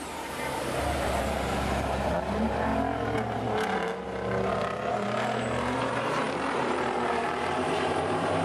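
Several racing semi-truck tractors' diesel engines running hard together around an oval track, their engine notes slowly rising and falling.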